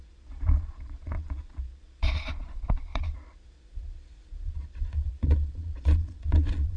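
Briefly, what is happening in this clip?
Knocks, scrapes and low bumps of a person shifting about in a small boat and handling gear, coming in scattered bursts with quieter stretches between.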